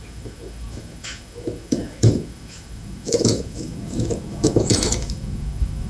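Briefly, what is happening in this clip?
Scattered light metallic clicks and taps from pliers and a screwdriver as a C-clip is worked into the bore of a Harley-Davidson Shovelhead front brake master cylinder to hold the piston down.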